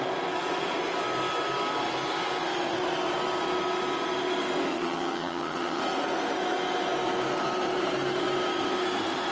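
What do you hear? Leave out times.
iRobot Roomba 581 robot vacuum cleaning carpet: a steady whir of its vacuum motor and brushes, with a thin high whine that comes and goes.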